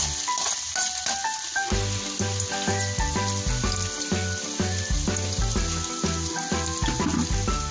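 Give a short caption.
Sliced onions and garlic sizzling in hot oil in a wok, stirred with a metal spatula that clicks and scrapes against the pan.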